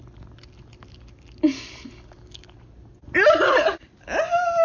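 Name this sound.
cat eating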